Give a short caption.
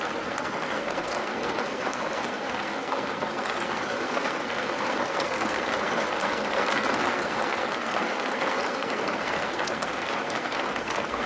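Steady rain falling on window glass.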